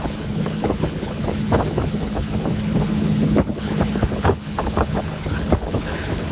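Motorboat running at speed while towing an inflatable tube: a steady engine drone under rushing wake water and wind buffeting the microphone, with irregular knocks and thumps throughout.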